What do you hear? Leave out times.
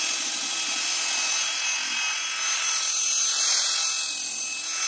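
A drill-driven sanding pad running against a plastic headlight lens, grinding off oxidation with a steady whine.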